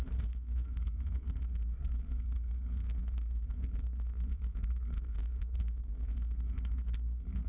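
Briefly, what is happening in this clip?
Steady low rumble of wind and vibration on a bike-mounted camera's microphone as a trail bike rolls along a dirt singletrack, with many small clicks and rattles from the bike and mount over the rough ground.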